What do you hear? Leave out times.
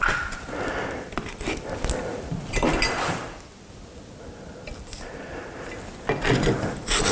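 A few light knocks.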